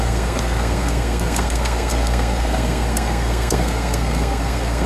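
Steady low background hum, with faint scattered clicks and rustles as a rubber vacuum hose is fed by hand through the engine bay.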